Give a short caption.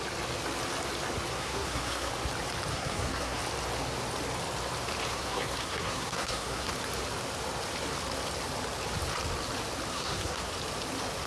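Steady rain with water trickling through a pebble-lined garden channel.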